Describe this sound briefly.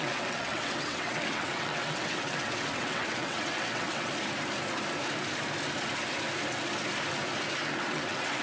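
Vibrating conveyor feeding a Skorpion 350EB wood chipper, running steadily under a load of wood offcuts.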